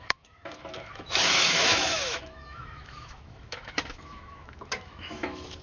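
Cordless impact wrench spinning a suspension nut loose on the sway bar, in two runs of about a second each, the second starting about a second in, its motor pitch rising and falling. Light metal clinks of tools and parts follow.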